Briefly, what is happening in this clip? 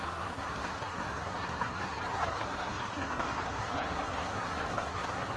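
Steady rush of heavy rain falling on flowing floodwater, with a low engine hum underneath.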